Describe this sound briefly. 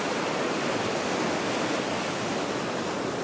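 Shallow surf washing up the sand at the water's edge, a steady rushing of breaking water.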